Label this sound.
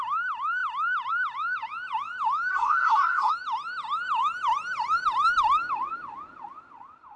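siren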